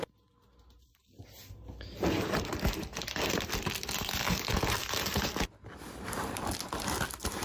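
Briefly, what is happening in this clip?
A paper delivery bag and plastic packaging being handled and unpacked: rustling, crinkling and tearing in several separate bursts, with a few sharp knocks as items are set down.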